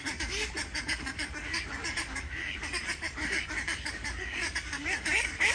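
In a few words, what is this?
duck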